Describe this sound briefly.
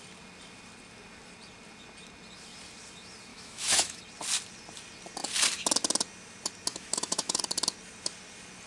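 Trapped eastern gray squirrel making agitated chattering calls.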